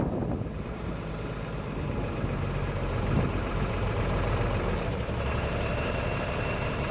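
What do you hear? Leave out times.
Caterpillar 3116 six-cylinder diesel engine of a 1990 GMC TopKick dump truck running steadily.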